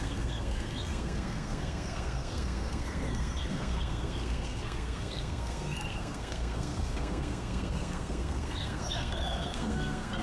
São Félix, Bahia, Brazil - De baixo da Ponte Dom Pedro I
Gravei este áudio numa manhã embaixo da ponte de metal que liga Cachoeira a São Félix, capitação entre a ponte e o rio.
Gravado com o gravador Tascam D40
por Ulisses Arthur
Atividade da disciplina de Sonorização, ministrada pela professora Marina Mapurunga, do curso de cinema e audiovisual da Universidade Federal do Recôncavo da Bahia (UFRB).